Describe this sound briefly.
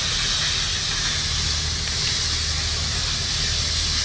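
Gas burning off at a well pad's flare stack at high intensity: a steady hiss with a low rumble underneath.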